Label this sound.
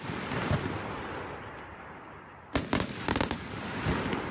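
firework cake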